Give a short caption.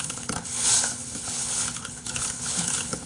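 Soft rustling swells and scattered light clicks of things being handled at a desk, over a faint steady hum.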